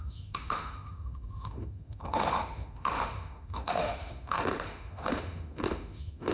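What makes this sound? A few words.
chalk chewing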